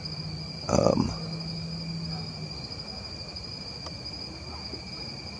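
Steady high-pitched trill of crickets singing at night. A short vocal sound comes about half a second in.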